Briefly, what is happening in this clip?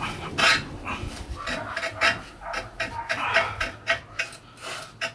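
Rusty shaft being worked loose and pulled out of the Hammer C3 31 jointer's infeed table: metal scraping and squeaking in short, irregular bursts.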